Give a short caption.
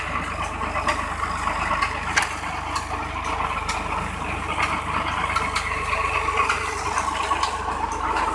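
Fiat 480 tractor's diesel engine running steadily while driving a tube-well pump through its PTO shaft.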